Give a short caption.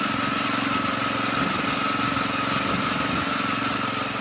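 Wheel Horse garden tractor engine running steadily at a constant speed while being driven.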